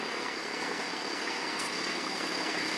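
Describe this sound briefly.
Diesel locomotive hauling a passenger train, its engine growing steadily louder as it approaches.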